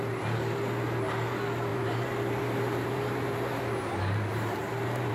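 Diesel semi-truck engine held at high revs while pouring black smoke, a loud steady drone that dips briefly about three and a half seconds in and then comes back up.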